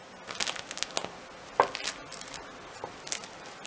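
Crisp crust of a round home-baked yeast loaf crackling under fingertips pressing on it: faint, scattered crackles and small taps.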